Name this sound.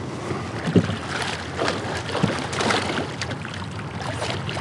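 splashing water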